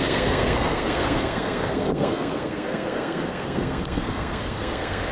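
Sea waves breaking and washing over a seaweed-covered rock ledge, with wind on the microphone. The surge is loudest at first and eases off as the water drains back.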